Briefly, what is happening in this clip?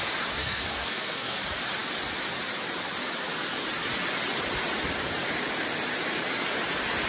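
Amicalola Falls, a waterfall, rushing steadily: a loud, even noise of falling water.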